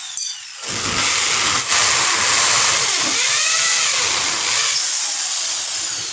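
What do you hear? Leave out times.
Corded electric drill boring a hole down into a floor tile, a steady high grinding whir.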